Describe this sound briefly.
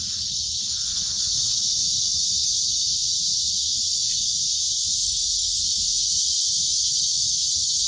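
Insect chorus.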